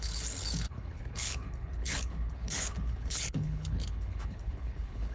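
Hand ratchet driving an M12 triple-square bit, clicking in a run of about five short bursts as it is swung back and forth to back out the steering wheel's centre bolt.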